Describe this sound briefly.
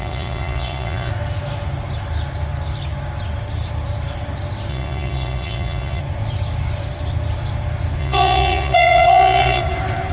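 Diesel-electric locomotive GM 1358 approaching, its low engine rumble growing steadily louder.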